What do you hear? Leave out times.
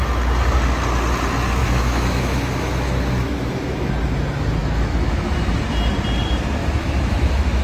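Diesel farm tractors driving past one after another, their engines giving a steady low rumble that swells and eases as each one goes by.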